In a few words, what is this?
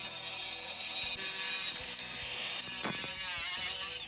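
circular saw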